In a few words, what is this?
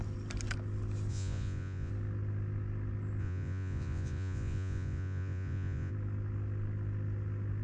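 motor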